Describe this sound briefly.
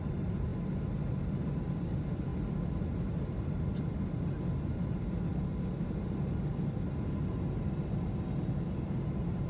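Boeing 777-300ER's GE90-115B turbofan engines heard from inside the cabin at climb power after takeoff: a steady, loud, deep roar with faint steady whining tones above it.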